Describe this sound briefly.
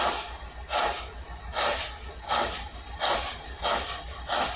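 Exhaust beats of the approaching steam locomotive Big Jim, a USATC S160 2-8-0, chuffing hard.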